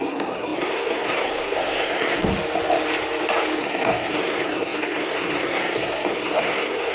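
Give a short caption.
Potato strips with sliced onion and green chillies sizzling steadily as they fry in a non-stick pan, with a metal spoon clicking and scraping against the pan now and then as they are stirred.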